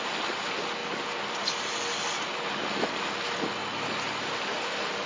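Steady sea and wind noise around a charter fishing boat, with a low, steady engine hum underneath.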